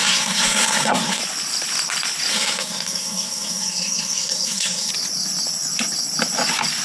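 A steady high-pitched drone, like insects, with scattered sharp clicks and snaps over it; the loudest snap comes about half a second in.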